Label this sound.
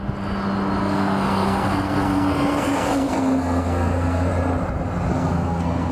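motorcycle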